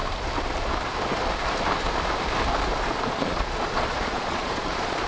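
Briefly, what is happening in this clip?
Rain falling steadily, a dense even patter.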